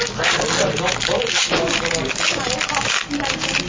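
A trading-card pack's wrapper being torn open and crinkled by hand: an irregular run of sharp crackling rustles.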